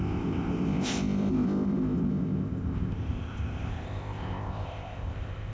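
Road traffic: a motor vehicle passing close by, its engine hum swelling to a peak about one and a half seconds in and then easing off, with a short sharp hiss about a second in.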